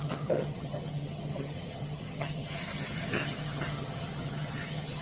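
Meat sizzling on an electric Korean barbecue grill plate, with a few light clicks of utensils against the grill and dishes. The hiss grows louder about two and a half seconds in.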